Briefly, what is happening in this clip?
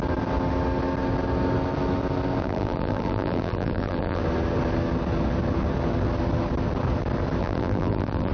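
Aprilia SX125 supermoto's single-cylinder four-stroke engine running at steady road speed while riding, mixed with a constant wind rush on the microphone.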